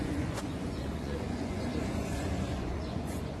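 Steady low rumble of road traffic, with a faint click about three-quarters of half a second in.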